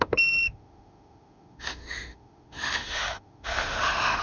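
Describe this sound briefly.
Close-up handling of makeup: separate scrapes, taps and clicks on plastic cases.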